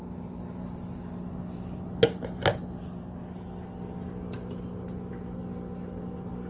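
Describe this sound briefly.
Aquarium pump running with a steady hum, water trickling and bubbling in the tank.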